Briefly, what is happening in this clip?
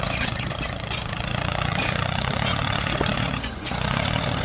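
Tractor engine running steadily.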